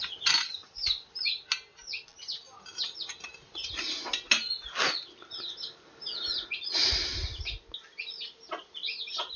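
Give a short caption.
Small birds chirping rapidly and continuously, with scattered sharp clicks and knocks as a metal pipe barrel and a copper cartridge are handled.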